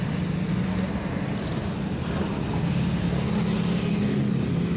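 Maruti Ertiga's four-cylinder petrol engine idling, a steady hum heard from inside the cabin.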